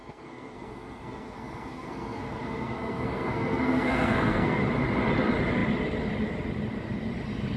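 Deutsche Bahn ICE high-speed train running in along a station platform, its power car leading: the rumble grows louder as it approaches and is loudest about halfway, when the nose draws level. A steady high whine joins at that point and carries on as the coaches roll past.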